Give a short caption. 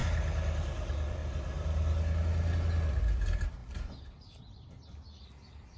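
A motor vehicle engine running steadily and loudly.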